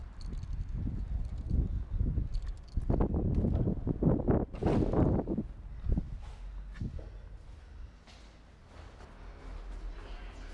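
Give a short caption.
Low, uneven rumble of wind buffeting a body-worn action camera's microphone.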